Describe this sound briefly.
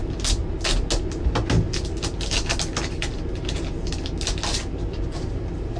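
Foil trading-card pack wrapper crinkling and crackling as it is torn open and handled, with the plastic-held cards inside rustling as they are pulled out: a run of irregular sharp crackles.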